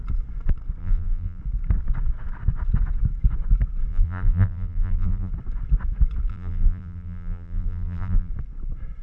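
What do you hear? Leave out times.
Wind rushing over a body-mounted action camera's microphone, with the rattle and knocks of a mountain bike descending a rough dirt trail.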